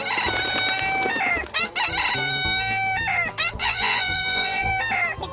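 Rooster crowing three times in a row, each crow a long call of about a second and a half.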